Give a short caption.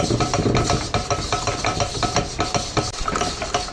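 Quick, continuous scraping and rubbing strokes on metal, as in hand-working a part during a pump restoration.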